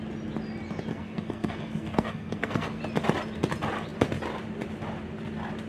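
Horse's hooves cantering on an arena's sand footing: a run of thuds and sharp knocks that grows busier in the middle, over a steady low hum.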